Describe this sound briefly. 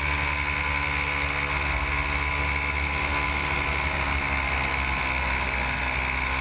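Simonini two-stroke paramotor engine running steadily in flight.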